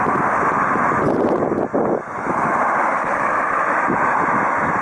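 Jet noise from a Boeing 777-300ER's GE90 turbofans as the airliner rolls out on the runway after touchdown: a steady rushing sound mixed with wind on the microphone, briefly dipping about two seconds in.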